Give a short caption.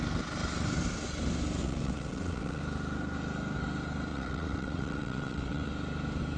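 Walk-behind reel greens mower running steadily as it cuts a putting green: a small engine's even hum with a haze of cutting and rolling noise above it.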